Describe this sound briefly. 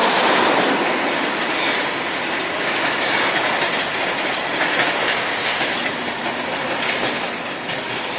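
Toronto subway train passing close by at speed, a steady loud roar with wheels clacking over rail joints.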